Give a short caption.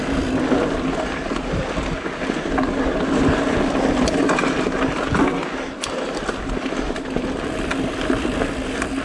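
Mountain bike rolling fast over a dirt and rock singletrack: tyres rumbling on the ground, the bike rattling with frequent knocks over roots and rocks, and a steady buzz throughout.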